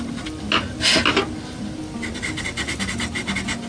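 Derwent tinted charcoal pencil scratching faintly on black paper in quick short strokes, with a brief louder hiss about a second in.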